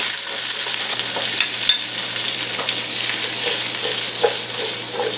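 Diced onion, green chilies and bell pepper sizzling in hot oil in a wok while being stirred and tossed with a wooden spatula. A couple of sharp knocks of the spatula against the wok come about a second and a half to two seconds in.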